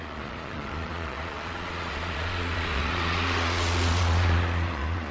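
A car driving past close by: engine and tyre noise build up over a few seconds, peak about four seconds in as it passes, then fall away, over a steady low engine hum.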